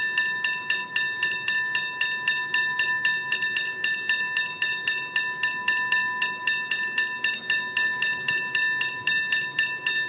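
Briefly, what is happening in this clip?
Level crossing warning bell ringing continuously with rapid, even strokes, signalling that the crossing is active for an approaching train.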